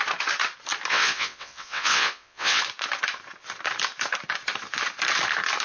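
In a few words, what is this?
plastic bag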